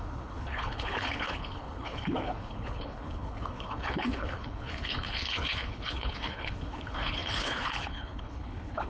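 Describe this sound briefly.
Water sloshing and splashing in short irregular swishes, about a dozen.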